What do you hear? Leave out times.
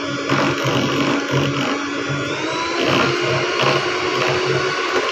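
Electric hand mixer running, its beaters whipping thick dulce de leche in a glass bowl.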